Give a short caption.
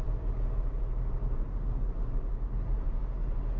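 Car driving steadily, a constant low rumble of road and engine noise with no sudden events.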